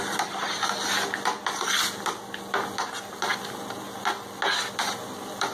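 Long plastic brewing spoon stirring wort and water in a plastic fermenting bucket: the liquid swishes and the spoon clicks against the bucket about two to three times a second.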